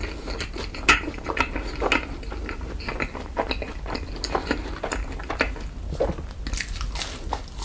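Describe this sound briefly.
Close-miked chewing of a crisp waffle filled with whipped cream: many small crunches and wet mouth clicks, steady throughout.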